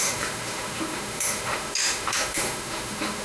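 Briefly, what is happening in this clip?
Close-miked eating sounds: wet chewing with sharp clicks of metal chopsticks against a small ceramic dish.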